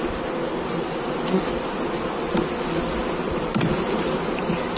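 Honeybees buzzing steadily in an open hive full of bees. About three-quarters of the way through comes a single sharp knock as a wooden frame is worked loose with a hive tool, with a few faint ticks before it.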